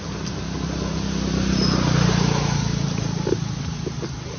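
A passing motor vehicle's engine: a low drone that grows louder to a peak about halfway through, then fades away.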